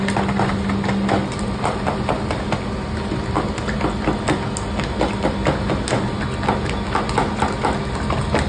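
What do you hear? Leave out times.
A steel spoon clicking and tapping against plastic cups and a steel bowl in quick, uneven strokes as falooda toppings are spooned into cup after cup, over a steady low hum.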